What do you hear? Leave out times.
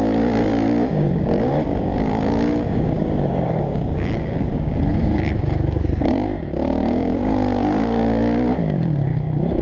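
Motocross bike engine heard from on board, revving hard and falling back again and again as the rider opens and shuts the throttle through the track's sections, with brief drops in pitch at each gear change.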